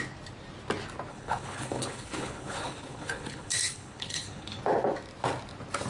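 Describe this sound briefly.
A cardboard box being opened and unpacked by hand: scrapes, taps and clicks of cardboard.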